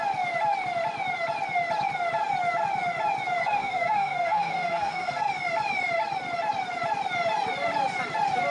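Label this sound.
siren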